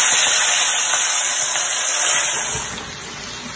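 Marinated chicken pieces frying in hot oil: a loud sizzle that eases to a quieter, steady sizzle a little past two and a half seconds in.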